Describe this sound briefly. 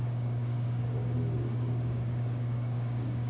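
Room tone: a steady low machine hum under an even hiss of air.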